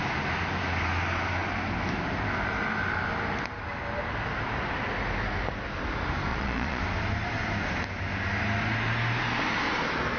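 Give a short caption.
Road traffic on a city street: vehicles driving, a steady rumble and hiss with several sudden dips in level.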